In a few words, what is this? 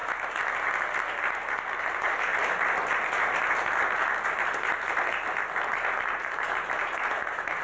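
audience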